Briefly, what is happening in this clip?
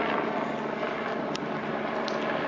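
Helicopter circling overhead, its rotor and engine making a steady, even drone.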